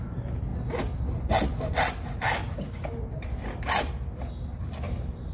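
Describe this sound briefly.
Hacksaw cutting a thin PVC panel. A few separate knocks and taps come first.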